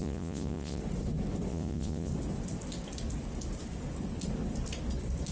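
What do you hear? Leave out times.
Thunderstorm.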